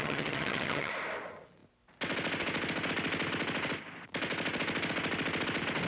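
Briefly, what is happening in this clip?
WWII battle soundtrack: sustained machine-gun and rifle fire mixed with artillery explosions.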